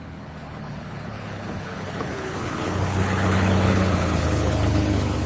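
Audi Q5 SUV driving past at low speed, its engine hum and tyre noise growing steadily louder as it comes close.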